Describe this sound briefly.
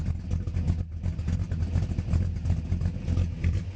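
1961 Ford Starliner's engine idling steadily, heard mainly through its exhaust tailpipes.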